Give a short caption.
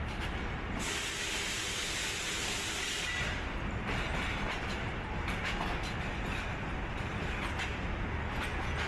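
Pakistan Railways passenger coaches rolling slowly past, their wheels clicking over rail joints.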